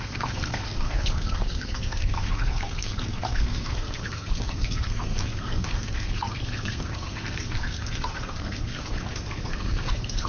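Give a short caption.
Water dripping from a leaking tap into a sink: many small, irregular plinks over a low steady rumble.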